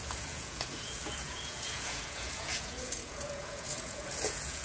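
Stuffed parotta frying in butter on a hot iron tawa, sizzling steadily, with a few light clicks.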